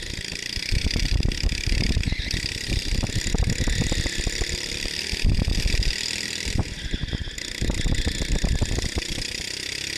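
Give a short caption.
Racing kart's engine running at speed through a lap, heard from the onboard camera, its pitch rising and falling through the corners. Irregular low buffeting hits the onboard microphone throughout.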